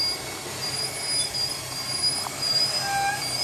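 Dodge Nitro rolling backward down steel trailer ramps on a winch line: thin, high squeals come and go over a steady low hum.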